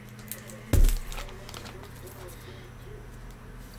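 A single sharp thump on a desk about half a second in, with a few light clicks and rustles from handling trading cards, over a low steady hum.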